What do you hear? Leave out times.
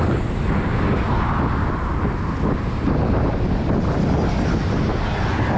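Wind rushing over the camera microphone of a moving bicycle: a steady low rumble with a few swells that come and go.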